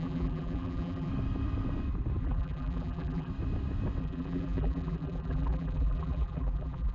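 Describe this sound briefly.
MZ ETZ motorcycle's single-cylinder two-stroke engine, fitted with a 125 cylinder and piston and a Vape ignition, running under way at road speed, with heavy wind rush on the microphone.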